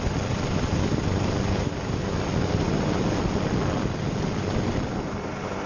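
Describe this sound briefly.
Helicopter rotor and turbine engine running steadily, heard from on board the aircraft as a loud, even drone with a faint constant hum.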